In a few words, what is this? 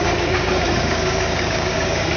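forklift engine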